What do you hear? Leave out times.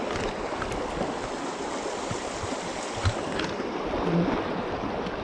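Shallow mountain stream running over stones, a steady close rush of water. A few faint ticks come through it now and then.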